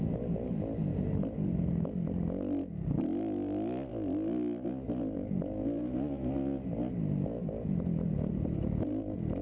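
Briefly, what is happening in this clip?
Honda 250 motocross bike engine revving hard and easing off again and again as it is ridden over sandy terrain.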